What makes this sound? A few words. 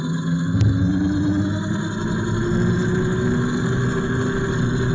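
electric tractor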